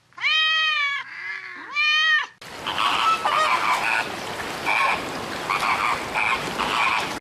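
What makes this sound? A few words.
animals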